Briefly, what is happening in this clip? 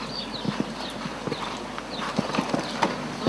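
A horse's hooves thudding on a sand arena as it canters.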